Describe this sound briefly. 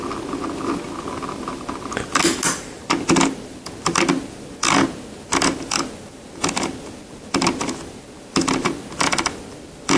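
Logitech G502 mouse scroll wheel being rolled by a finger.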